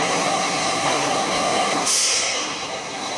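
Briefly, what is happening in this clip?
TDW 350D extrusion blow molding machine running: a steady mechanical hum with several held tones and a high hiss.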